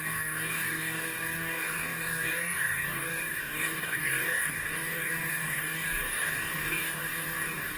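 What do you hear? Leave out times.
Snowmobile engine running under way, its pitch rising and falling as the throttle is worked.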